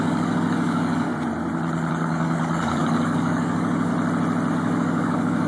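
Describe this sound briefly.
A 1974 Ford F-100's 360 cubic inch big-block V8 crate engine, breathing through true dual exhausts with glasspack mufflers, fires up and settles into a steady idle.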